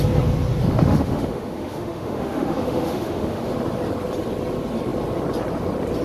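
Car ferry under way: a steady low rumble from its engines, with wind blowing across the microphone.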